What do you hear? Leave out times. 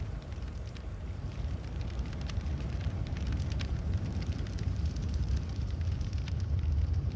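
Fire of burning photographs and kindling.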